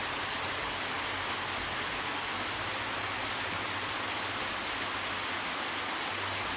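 Water rushing down a man-made stepped stone waterfall: a steady, loud, even rush of falling water.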